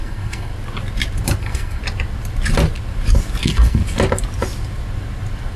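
Small hand tools clicking and tapping on a workbench during desoldering work, with a cluster of sharp clicks and knocks about two and a half to four seconds in, over a low steady hum.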